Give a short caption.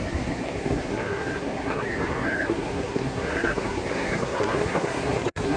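North Sea surf breaking on a sandy beach, a steady wash of waves rolling in.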